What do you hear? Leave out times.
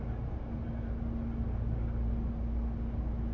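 Hankyu 8300 series electric train running along the line, heard from inside the car: a steady rumble of wheels on rail with a constant hum. The air conditioning is running. A few scattered clicks.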